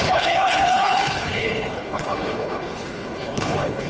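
Loud voices shouting for about the first second in a large, echoing sports hall, and a basketball bouncing on the court floor a few times, giving sharp thuds.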